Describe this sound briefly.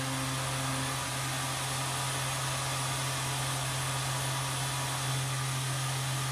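Tormach 770 CNC mill spindle running at 8000 RPM while a 3/8-inch two-flute chamfer mill cuts a metal part under flood coolant.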